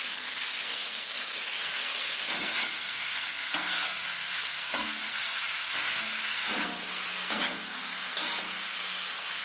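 Raw chicken breast strips sizzling loudly on a hot oiled steel griddle over a wood fire. The sizzle starts suddenly as the chicken is tipped onto the metal and carries on steadily while the strips are stirred with a large metal spoon.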